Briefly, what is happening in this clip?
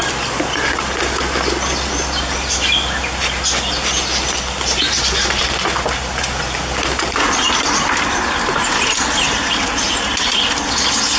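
Goat kids' small hooves tapping and knocking on wooden bench planks and logs in irregular clicks, with birds chirping.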